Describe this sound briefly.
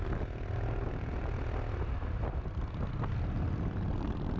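Peugeot Metropolis three-wheeled scooter's single-cylinder engine running under way, with wind rushing over the helmet-mounted action camera's microphone. The engine note rises and falls a few times as the scooter speeds up and slows.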